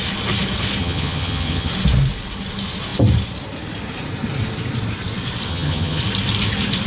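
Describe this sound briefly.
Kitchen faucet running into a stainless steel sink, the water splashing over hands rinsing a small bicycle derailleur pulley.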